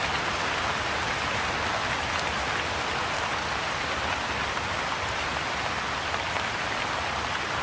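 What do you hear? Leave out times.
Soft, steady rain falling onto the still surface of a pond and its grassy banks: an even hiss of many small drops, unchanging throughout.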